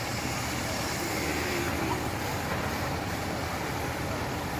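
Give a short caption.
Crawler steam shovel working as it lifts and swings a loaded dipper.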